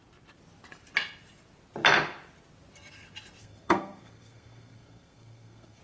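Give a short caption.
A few light knocks.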